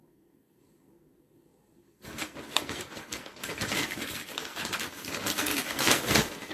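Brown paper bag crinkling and rustling as it is pressed down and shifted with a cat moving inside, starting about two seconds in as a dense run of crackles.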